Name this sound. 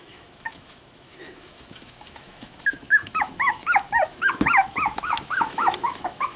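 puppy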